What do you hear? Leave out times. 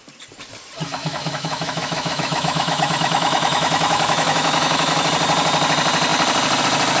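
Small GT03 Stirling hot-air engine with a glass displacer cylinder running fast, its flywheel driving a small DC generator by a rubber belt: a steady whir with a rapid, even mechanical ticking.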